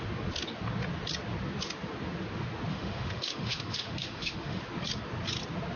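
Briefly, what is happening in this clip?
Ratchet of a torque wrench on an extension clicking as the stator bolts are run down toward 12 to 14 newton meters: scattered single clicks.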